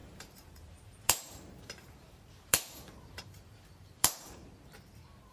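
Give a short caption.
Hand hammer striking a red-hot leaf-spring steel machete blade on a round steel post anvil: sharp metallic blows with a short ring, hot forging of the blade.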